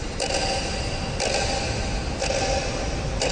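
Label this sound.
clock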